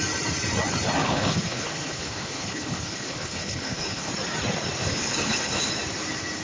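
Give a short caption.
Vertical band sawmill slicing a weathered sengon log into boards: the blade runs with a steady high-pitched squealing whine over a hiss of cutting.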